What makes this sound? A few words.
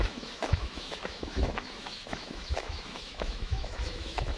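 footsteps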